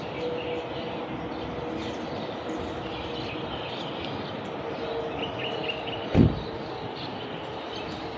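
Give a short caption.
Outdoor street ambience with sparrows chirping in short bursts now and then.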